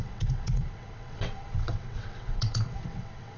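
Computer keyboard being typed: a short, uneven run of separate keystrokes as one word is entered.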